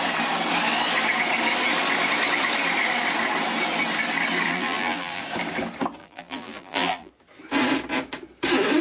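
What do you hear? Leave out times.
Electric drain-cleaning machine running steadily with a constant hum while clearing a grease clog in the kitchen drain line.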